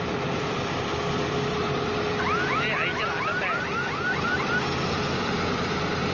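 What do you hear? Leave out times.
PAL 977 combine harvester running steadily while it harvests.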